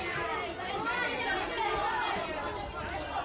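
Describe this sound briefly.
Several people talking and calling out at once, a steady overlapping chatter of voices.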